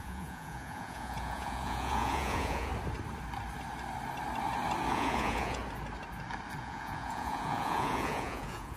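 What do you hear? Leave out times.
Road traffic: cars passing one after another, each swelling and fading, over a low engine rumble.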